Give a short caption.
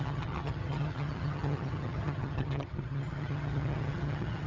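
Steady low outdoor rumble with scattered faint clicks.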